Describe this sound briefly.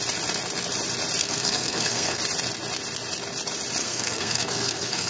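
Stick-welding arc from a 7018 electrode on brake rotors.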